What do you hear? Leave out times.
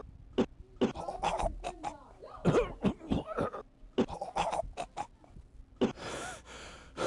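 Boys' voices during a rough scuffle: a string of short coughing, grunting bursts mixed with knocks.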